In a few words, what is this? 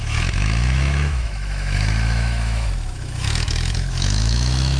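car engine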